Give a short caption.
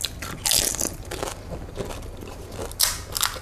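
Crisp pani puri (golgappa) shells crunching as they are cracked and eaten, with chewing in between.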